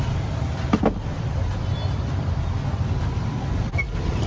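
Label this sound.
rumble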